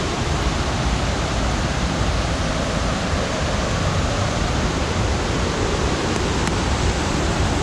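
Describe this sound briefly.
Steady rushing of a river cascade, water pouring evenly over a wide drop.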